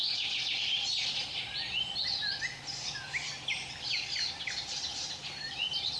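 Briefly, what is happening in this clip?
Songbirds singing.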